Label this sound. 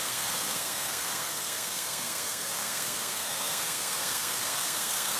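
waterfall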